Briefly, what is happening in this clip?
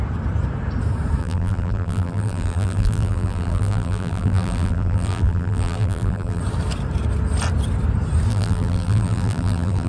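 A 1/24-scale RC rock crawler (Injora buggy on an SCX24 chassis) creeping over tree roots, its tyres scraping and clicking on bark and dry leaves, over a steady low rumble.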